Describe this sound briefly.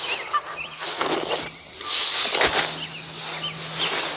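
Small birds chirping in the background while brush rustles against the phone as it pushes through branches.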